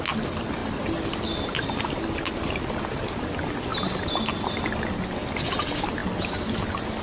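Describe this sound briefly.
Water pouring and trickling steadily.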